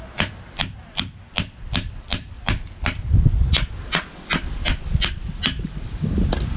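A run of about sixteen sharp knocks, evenly spaced at roughly two and a half a second, stopping about five seconds in.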